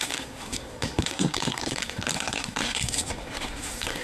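Long acrylic nails tapping and scratching on a plastic foaming hand soap bottle: a quick, uneven run of clicks and taps.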